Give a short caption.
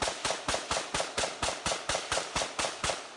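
Smith & Wesson M&P Sport 2 AR-15 semi-automatic rifle, in 5.56 mm, firing: one shot.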